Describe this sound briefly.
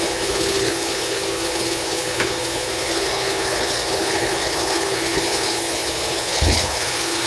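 Electric dog grooming clippers running steadily with an even buzzing hum as they shave the coat.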